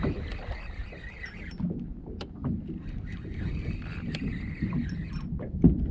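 Water lapping against a small boat's hull and wind buffeting the microphone, with scattered clicks and knocks from fishing gear while a fish is played on a bent rod. The sharpest knock comes about five and a half seconds in.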